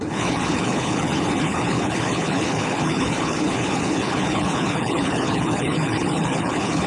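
Blower of a Battistella Circe pneumatic shirt-finishing mannequin (2.25 kW fan) rushing air through the shirt. It is a steady, loud whoosh that starts sharply and cuts off near the end.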